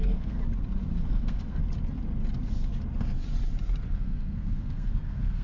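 Steady low rumble of an SUV driving slowly over a rough, stony dirt road: tyre and engine noise.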